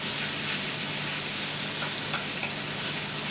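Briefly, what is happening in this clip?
Crumbled tofu sizzling in hot oil in a frying pan, a steady hiss, with a few faint clicks of the utensil as it is stirred.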